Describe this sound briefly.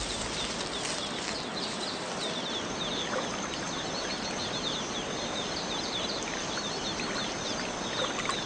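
Rainforest ambience.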